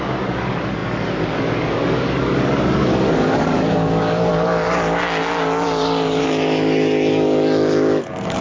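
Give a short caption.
Drag boat racing engines at full throttle during high-speed passes. The pitch drops as one boat runs off into the distance, and another boat sweeps past.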